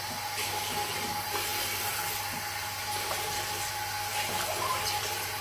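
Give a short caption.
Water running steadily from a bathroom sink tap into the basin, with a faint steady whistle.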